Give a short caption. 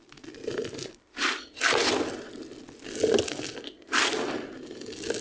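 Dry sand-cement chunks crushed by hand on a hard floor.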